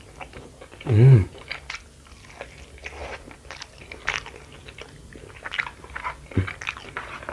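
A man chewing a mouthful of sauce-coated chicken close to the microphone: repeated wet clicks and small crunches. There is a short hummed voice sound about a second in and another near the end.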